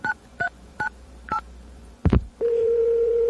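Telephone touch-tone dialing: four short two-tone beeps, then a click on the line, and a steady ringback tone starting about two seconds in.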